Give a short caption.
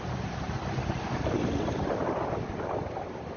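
Wind rushing over the microphone of a moving motorbike, with the bike's engine and road noise running low beneath.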